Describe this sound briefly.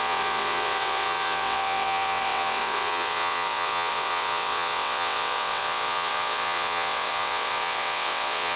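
Router spindle on a homemade CNC machine running at high speed while its bit cuts a pattern into a wooden board: a loud, steady whining hiss, with fainter tones that come and go as the cut changes.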